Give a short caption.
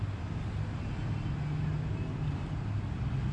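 Road traffic: car engines humming as vehicles pass.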